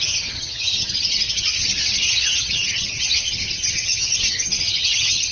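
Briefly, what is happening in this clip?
Many lovebirds chattering and chirping together without pause, a dense high-pitched twittering.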